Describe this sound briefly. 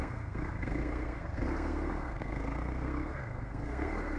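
Single-cylinder dual-sport motorcycle engine running steadily as the bike is ridden.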